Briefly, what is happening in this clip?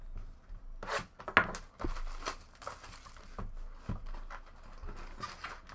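Plastic shrink-wrap being torn off a cardboard trading-card box and crinkled, with irregular rustles and sharp crackles.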